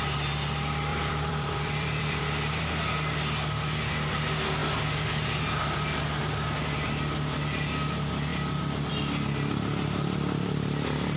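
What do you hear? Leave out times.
Heavy diesel engine idling steadily, with metallic clatter and a few short squeals from steel loading ramps being handled on the truck bed.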